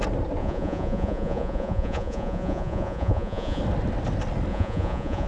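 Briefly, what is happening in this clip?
Steady low rumble of wind on the microphone and road noise from a bicycle in motion, with scattered sharp clicks throughout.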